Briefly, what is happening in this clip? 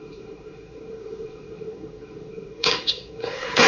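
Brief handling noises of hands working a bead loom and its beadwork on a glass tabletop.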